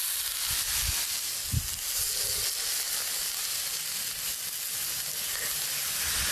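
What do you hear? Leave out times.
Food sizzling as it fries in hot oil, a steady hiss that cuts in suddenly and eases a little in the later part, with occasional low knocks.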